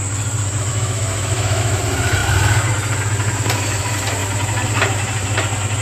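Steady low electrical hum with a thin, faint high whine above it, from a switched-on 12-volt four-channel MOSFET amplifier.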